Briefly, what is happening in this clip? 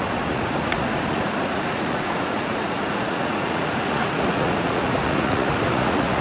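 Ocean surf washing steadily, a continuous rushing noise.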